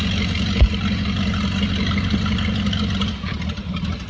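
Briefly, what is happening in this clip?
MerCruiser 5.0 V8 sterndrive of a 1999 Crownline 225 BR bowrider running at low speed, its exhaust let out through the hull, growing steadily fainter.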